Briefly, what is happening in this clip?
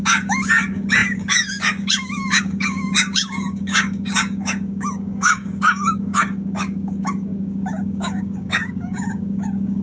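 Cavalier King Charles Spaniel puppy crying to be let out of its pen.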